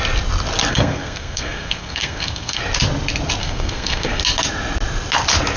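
Irregular sharp clicks and metal clinks, about half a dozen: wire cutters snipping the small lead wires off an air conditioner fan motor's copper-wound stator, and the cut wires and tools being handled.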